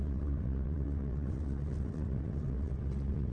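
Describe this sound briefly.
Steady low drone of road and engine noise inside a car's cabin while cruising at highway speed.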